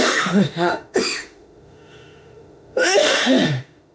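A woman coughing in two bouts: one at the start lasting about a second, and another about three seconds in.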